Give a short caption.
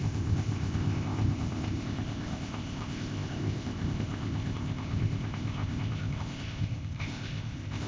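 1988 Kawasaki GT750's air-cooled inline-four engine idling steadily.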